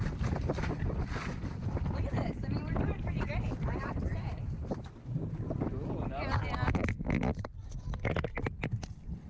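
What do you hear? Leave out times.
Wind buffeting the camera microphone on an open boat at sea, a steady low rumble.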